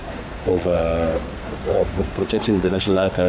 GoDown Art Centre, South B, Nairobi, Kenya - What culture are we talking about...?
… I had been starting the recording somewhere in the middle of talking to Jimmy, so here Jimmy describes Ato’s performance in more detail…
11 May 2010